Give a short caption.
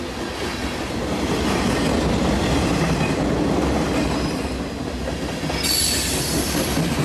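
Freight cars (open hoppers, a tank car and boxcars) rolling past close by: a loud steady rumble of wheels on rail with clickety-clack over the joints.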